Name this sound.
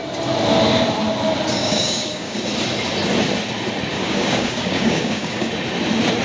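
passing train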